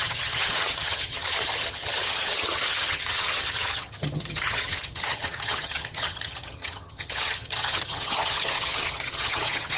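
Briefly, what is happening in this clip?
Clear plastic wrapping crinkling as hands unwrap and handle a bundle of small plastic bags of diamond painting drills.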